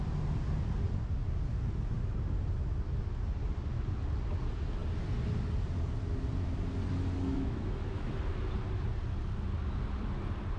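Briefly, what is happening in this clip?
Road traffic noise of passing cars, under a steady low rumble of wind on a bicycle-mounted microphone while riding.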